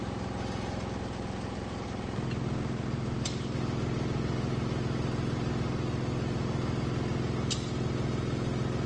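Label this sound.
range hood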